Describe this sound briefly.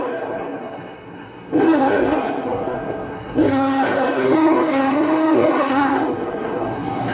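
Diesel freight locomotive's multi-note air horn blowing for a grade crossing.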